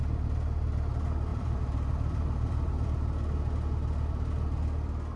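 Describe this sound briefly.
Outdoor condenser unit of a 4-ton central air conditioner (model R4A448GKB100) running steadily: a deep compressor hum under the rush of the condenser fan. It is running normally, sounding perfect.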